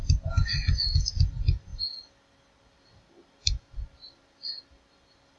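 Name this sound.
computer mouse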